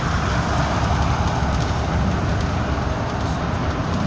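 Steady engine and road noise heard inside a bus travelling at motorway speed, a low rumble with a hiss over it.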